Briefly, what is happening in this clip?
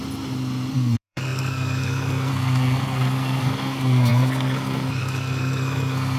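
Heavy diesel earthmoving machinery running steadily.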